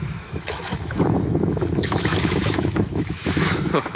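Water splashing and sloshing against a kayak as a large hooked sheepshead is brought to the side, with wind buffeting the microphone.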